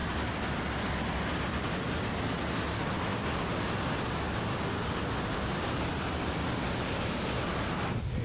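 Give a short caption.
Loud, steady rushing of water swirling around a walk-through water vortex tunnel, heard from inside the tunnel.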